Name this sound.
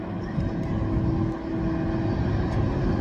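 jet engine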